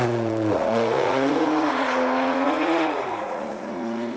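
High-performance sports car engine accelerating hard at full throttle. Its pitch drops sharply twice, about a second in and again about three seconds in, as it shifts up through the gears.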